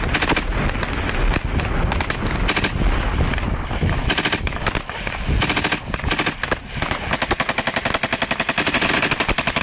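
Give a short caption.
Belt-fed machine gun firing repeated bursts.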